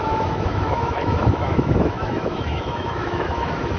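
City street ambience: a steady low rumble of road traffic passing close by.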